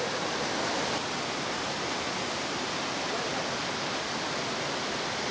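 Waterfall: water falling in many thin streams from a cliff into a pool, a steady rush of splashing water.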